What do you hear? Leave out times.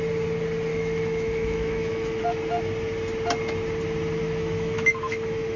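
Tractor engine and cab blower droning steadily inside the cab, with a constant hum.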